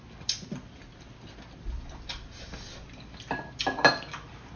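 Chopsticks clicking against ceramic bowls and plates while people eat: a few scattered light clicks, then a quicker run of clinks about three and a half to four seconds in, the loudest of them near the end.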